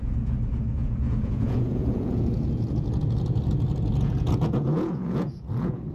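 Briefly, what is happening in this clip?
LS-swapped V8 race truck engine heard from inside its cab at speed on track, its pitch rising and falling as it accelerates and lifts through the corners.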